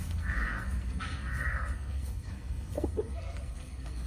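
Two harsh, caw-like bird calls, each about half a second long, in the first two seconds, over a steady low rumble. Two short, low sounds follow about three seconds in.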